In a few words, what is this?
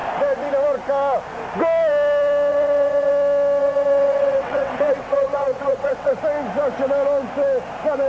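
commentator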